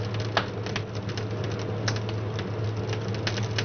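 Restaurant kitchen clatter: scattered clinks and knocks of utensils and dishes over a steady low hum.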